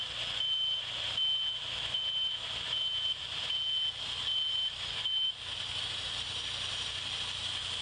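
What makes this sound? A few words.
backup alarm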